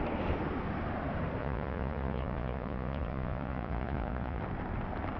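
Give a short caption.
Heavy rain pouring steadily, with wind buffeting the microphone in a deep rumble.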